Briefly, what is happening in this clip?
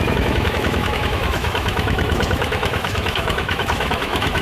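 Kubota RT140 walking tractor's single-cylinder diesel engine running with a rapid, even knock.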